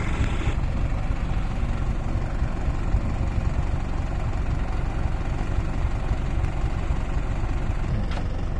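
Diesel engine of a Mitsubishi Fuso Canter dump truck idling steadily, with a few short knocks near the end.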